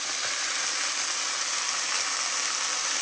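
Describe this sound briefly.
Hands kneading seasoned ground beef in a glass bowl.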